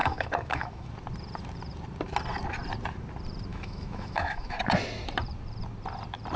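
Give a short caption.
A metal spoon scraping and clinking against a metal camping frying pan as noodle patties are pressed and turned, in irregular sharp clicks and short scrapes.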